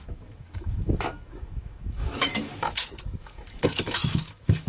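Knocks and clatter of a measuring board and a landing net being handled on a boat deck: scattered clicks in the first half, then a busier run of knocks from about halfway through.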